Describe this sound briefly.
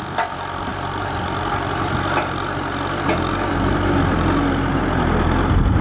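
Kubota M6040SU tractor's four-cylinder diesel engine running under load as it pulls a disc plough through dry, sandy soil.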